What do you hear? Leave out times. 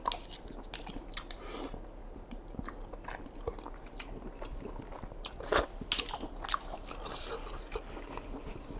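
Close-miked chewing of abalone in spicy sauce, with wet mouth clicks and smacking.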